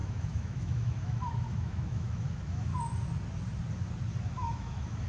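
A short animal call repeated evenly, about once every second and a half, over a steady low rumble.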